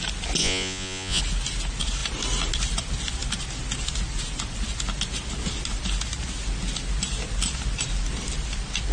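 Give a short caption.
Light clicks and taps of a pointer and fingers on an opened plastic multimeter's circuit board and case.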